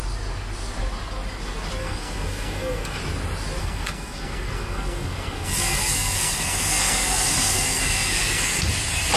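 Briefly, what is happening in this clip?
Engine of a small tracked machine running at raised speed.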